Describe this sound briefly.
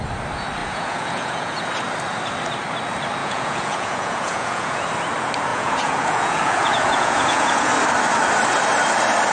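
Cars passing by on a street.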